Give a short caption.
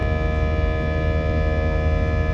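Airbus A319 passenger-cabin noise during the climb after takeoff: a loud, steady jet-engine drone with a low rumble and several steady whining tones over it.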